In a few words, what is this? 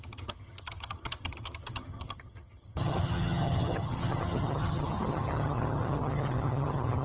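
motorcycle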